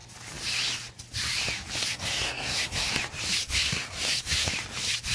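A chiropractor's hands rubbing and pressing over the cotton shirt on a patient's lower back, a repeated scratchy swish of fabric about twice a second, as he palpates before an SI joint adjustment.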